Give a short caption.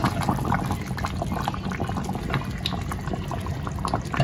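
Thick chicken curry gravy bubbling in a stainless steel pot, with many small irregular pops.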